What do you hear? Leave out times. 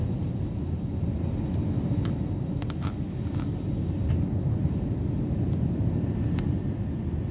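Jet airliner's engines at takeoff power, heard inside the cabin as a loud, steady low rumble during the climb-out.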